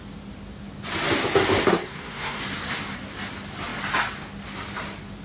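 Rustling and handling noises close to the microphone as things are moved about, loudest for about a second near the start and then softer, ending with one sharp click.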